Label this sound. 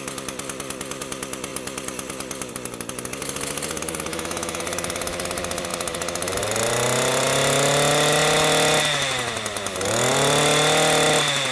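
brush cutter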